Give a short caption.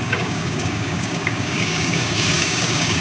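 Green tomatoes and shallots sizzling in a wok while a wooden spatula stirs them, with occasional clicks of the spatula against the pan.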